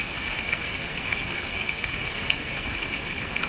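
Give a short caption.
Shallow creek water running and trickling over rocks: a steady rushing with small, scattered splashy ticks.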